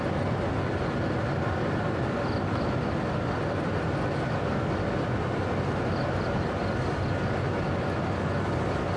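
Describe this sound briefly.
45-ton electric locomotive hauling container flatcars slowly through a rail yard: a steady rumble with a few faint steady whining tones. Short high chirps come and go over it.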